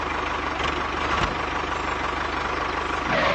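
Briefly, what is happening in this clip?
Tractor engine running steadily.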